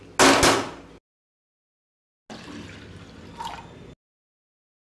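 Wet rinsed toor dal splashing from a steel mesh strainer into an aluminium pressure cooker, with a sharp knock of the strainer, during the first second. About two and a half seconds in, water pours into the cooker over the dal for about a second and a half, then cuts off.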